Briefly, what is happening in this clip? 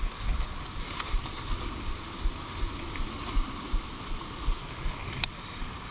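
Uneven low rumble of wind and handling noise on an action camera's microphone, with a few sharp clicks and taps as hands grip the limestone while climbing.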